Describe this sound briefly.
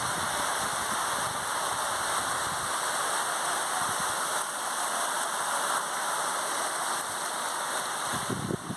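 Steady rain falling, an even hiss of drops that holds at the same level throughout.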